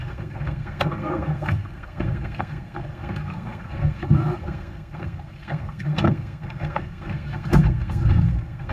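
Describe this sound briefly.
Sailboat under way heard from its cockpit: steady wind rumble on the microphone with water noise against the hull, broken by occasional sharp knocks from the boat's gear.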